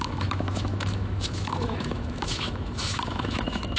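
One-wall handball rally: a series of sharp smacks as the small rubber ball strikes the concrete wall and the players' gloved hands, mixed with running footsteps and sneaker scuffs on the concrete court.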